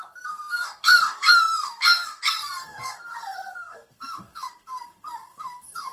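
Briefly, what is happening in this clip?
Siberian husky puppies whining and crying in many short, high-pitched cries, distressed at being bathed.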